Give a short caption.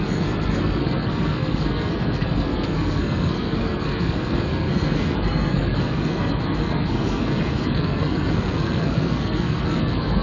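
Steady low roar of engine and airflow noise heard inside the cabin of an Airbus A320-family airliner on final approach.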